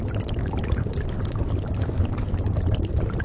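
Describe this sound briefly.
Cauldron of liquid bubbling steadily, a dense, even stream of small pops and gurgles, with a wood fire crackling beneath it.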